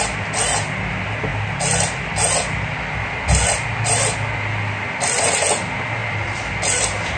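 Micro servo motor whirring in short bursts, often two close together, several times over: the servo swings each time the capacitive proximity sensor detects the metal tool held near it. A low steady hum lies beneath.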